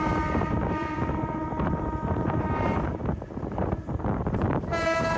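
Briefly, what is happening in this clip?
Indian Railways WAP7 electric locomotive's multi-tone horn sounding two long blasts over the rumble and wind noise of a moving train.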